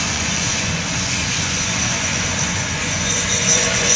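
Steady road noise and engine hum from inside a moving car's cabin, with no sudden events.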